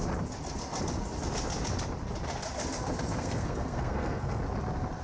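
Busy Mumbai suburban railway station ambience with a local train moving along the platform: a steady dense rumble with rapid, high chirping over it.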